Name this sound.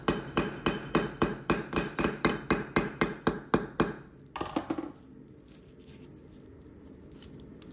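hammer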